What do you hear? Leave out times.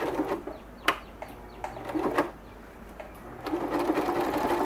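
Electric domestic sewing machine stitching through folded waxed canvas.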